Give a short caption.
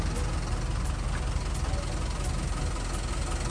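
Truck engine running steadily with a low rumble, heard from inside the cab while the truck drives slowly.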